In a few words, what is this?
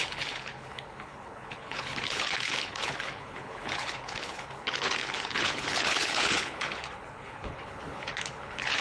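plastic wrapping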